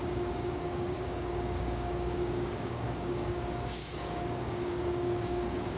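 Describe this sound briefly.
Amtrak P32 diesel-electric locomotive and its train standing at the platform with their equipment running: a loud steady drone with a constant high whine and a lower hum that comes and goes.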